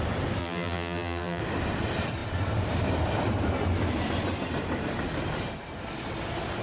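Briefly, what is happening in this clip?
Double-stack intermodal freight train rolling past close by: a steady, loud rumble of steel wheels on the rails and the clatter of the loaded well cars.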